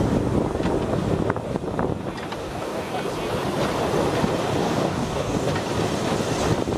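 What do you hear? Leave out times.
Open passenger wagons of a small railway rolling along the track: a steady rumble and rattle of wheels on rails.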